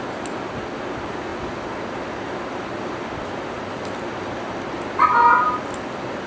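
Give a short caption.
Steady faint hiss.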